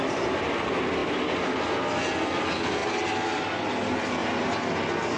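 Several MotoGP racing motorcycle engines running at once, a loud, steady blend of engine tones at different pitches.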